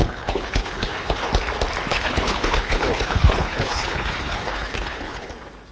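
An audience applauding with many hands clapping at once, steady and then dying away over the last second.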